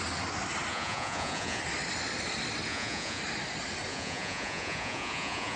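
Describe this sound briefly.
Traffic on a wet road: a steady rush of tyre hiss.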